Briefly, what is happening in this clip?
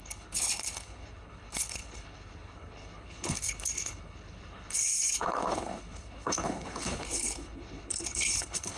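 Hard candies clicking and clattering against each other and a hard surface in irregular bursts of sharp clicks.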